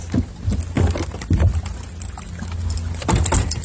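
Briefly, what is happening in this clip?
Handling noise as a just-caught bass is unhooked from a lure: scattered clicks, knocks and rattles.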